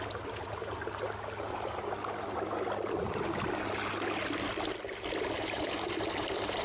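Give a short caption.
Water rushing and splashing in an electric trolling motor's prop wash and along the hull of a 12-foot Old Town Guide 119 canoe under way, over the motor's steady low hum.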